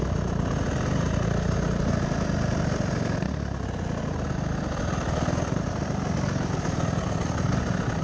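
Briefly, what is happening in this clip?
Dirt bike engine running hard under the rider, its pitch rising and falling with the throttle and gear changes, heard from the rider's helmet.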